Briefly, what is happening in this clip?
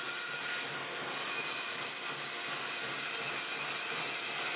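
CNC laser cutter cutting sheet steel: a steady high hissing from the cutting head, with a few steady high whining tones running through it.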